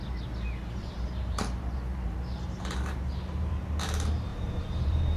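Plastic playhouse roof panels being handled and fitted: a sharp click about a second in, then two short scraping rustles a second apart. Birds chirp faintly over a steady low rumble.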